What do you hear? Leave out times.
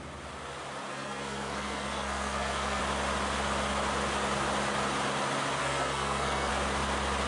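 Aircraft cabin noise in flight: a steady rushing roar with a low engine drone underneath.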